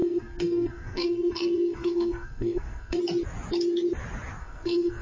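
A faint, steady low tone keeps cutting in and out irregularly, with soft clicks between.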